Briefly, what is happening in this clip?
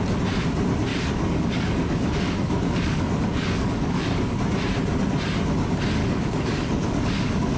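Rack steam locomotive of the Furka Steam Railway running on rack track.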